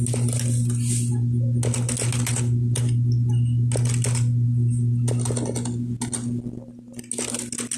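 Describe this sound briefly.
Irregular runs of quick key clicks: typing on a computer keyboard, in bursts with short pauses.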